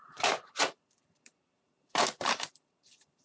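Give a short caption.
Hard plastic trading-card holders being handled and set down: a dozen or so sharp clicks and knocks at irregular intervals.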